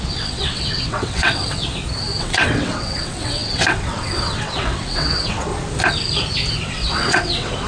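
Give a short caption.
Kitchen knife chopping shallots and chillies on a wooden cutting board.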